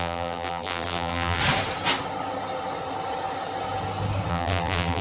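Ariston fan oven running with a steady hum, broken by a few sharp knocks and clatters: one about a second in, a couple around two seconds, and several near the end.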